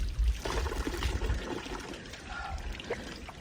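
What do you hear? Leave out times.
Spring water pouring from a wooden pipe spout, splattering into cupped hands and onto the stones and puddle below.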